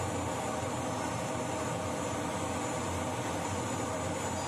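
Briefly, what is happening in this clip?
Steady cockpit noise of the Bloodhound land speed record car: the whine of its Rolls-Royce EJ200 jet engine over a constant rush of air and wheel noise as the car runs down the desert track with its parachute out.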